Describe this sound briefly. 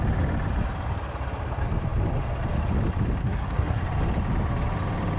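Lifted golf cart driving along a concrete cart path: a steady low running rumble from the cart and its tyres.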